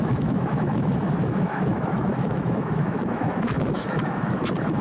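Gusty wind buffeting the camera microphone, a steady low rumbling noise. A few light clicks come about four seconds in.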